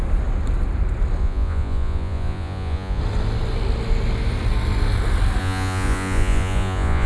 Hongkou District, Shanghai - soundwalk
Walking on the road, Binaural recording, Zoom H6+ Soundman OKM II